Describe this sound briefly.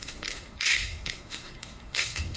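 Steel screwdriver tip nudging the gear set round inside a closed airsoft AEG gearbox (Arcturus AK12), making irregular sharp metal clicks and ticks.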